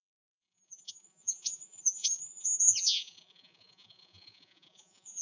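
Goldcrest (Regulus regulus) singing: a very high, thin run of rapid notes lasting about two and a half seconds and ending in a quick downward flourish, then a short second high phrase near the end.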